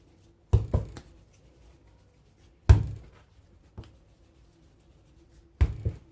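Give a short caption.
Hands working brioche dough on a kitchen countertop: a quick run of soft knocks and slaps as the dough is torn into pieces.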